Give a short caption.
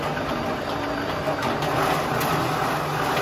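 Electric waste wire stripping machine running steadily, its motor and gearbox humming and the stripping rollers turning while thin solid wire is fed through.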